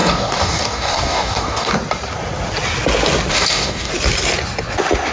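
Hen's eggs being picked up by hand from a nest of straw and dry leaves: soft rustling with a handful of separate light clicks and knocks.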